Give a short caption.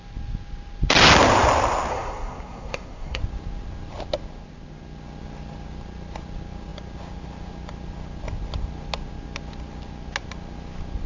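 Single shot from an 1881 Erwin .38 carbine converted to a black-powder muzzleloader.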